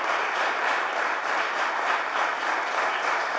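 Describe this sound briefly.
Audience applauding.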